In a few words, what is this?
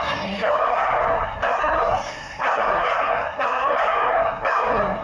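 dog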